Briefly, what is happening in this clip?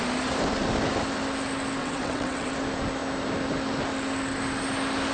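Electric motor and propeller of a Mako FPV flying wing, heard through its onboard camera: a steady droning hum that steps up and down in pitch as the throttle changes, over heavy wind rush.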